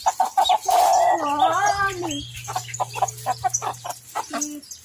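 Chickens clucking in short repeated calls, with one longer, wavering call about a second in.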